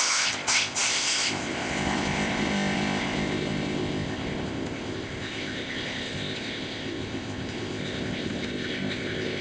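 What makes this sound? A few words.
train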